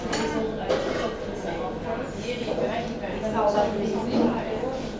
Riemst, Belgium - t Smullertje chip shop
Into the 't Smullertje chip chop, waiting for our meal. "Fritkot" or "frituur" are very popular in Belgium, it's places where you can eat some Belgian fries, and it's so delicious ! In this place, people are speaking dutch.